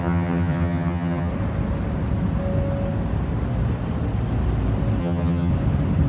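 Distant Boeing 737-800 jetliner flying high overhead, its CFM56-7B turbofans heard as a steady low rumble.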